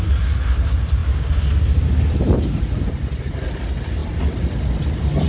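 Steady low rumble of an open-sided tour vehicle in motion, with wind noise on the microphone.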